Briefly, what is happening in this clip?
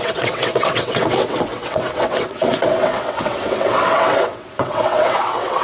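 Cloth rubbing and scrubbing around the inside of a washing machine's plastic spin-dryer tub, with a few sharp knocks along the way.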